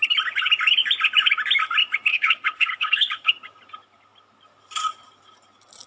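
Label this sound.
bulbul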